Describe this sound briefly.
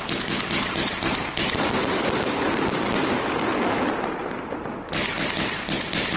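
Fireworks display: aerial shells launching and bursting in quick succession, a dense, continuous barrage of bangs.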